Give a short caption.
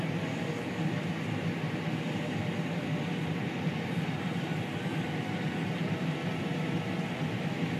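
Combine harvester running steadily while harvesting corn with its unloading auger engaged, a constant machinery drone heard from inside the cab.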